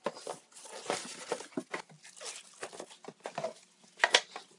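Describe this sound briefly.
Plastic wrapping crinkling and tearing as it is pulled off a sheet-metal electric heater, broken by sharp clicks and light knocks of the metal housing and mounting bracket being handled.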